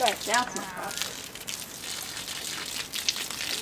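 Water spraying and splashing from a garden hose, a steady hiss with small spatters.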